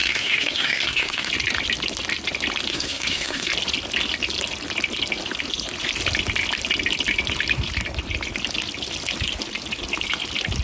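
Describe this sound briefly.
A watermelon slice deep-frying in hot oil in a cast-iron kazan: dense sizzling and spitting throughout.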